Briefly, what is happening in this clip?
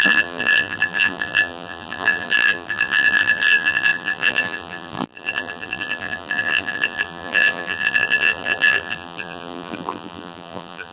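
Glass whisky tumbler clinking over and over with a light ringing.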